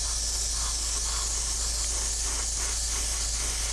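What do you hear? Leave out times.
Airbrush spraying clear coat onto a plastic model: a steady, even hiss of air and paint.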